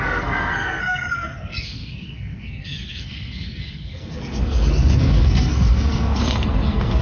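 A rooster crows once, a call of about a second that falls in pitch at the end, near the start. About four and a half seconds in, a louder low rumble takes over.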